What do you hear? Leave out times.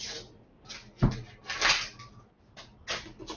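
Food-prep handling at a cutting board.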